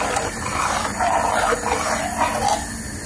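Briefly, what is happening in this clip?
A ladle stirring and scraping round a metal pot of lentil curry on the boil, with sharp clinks against the pot.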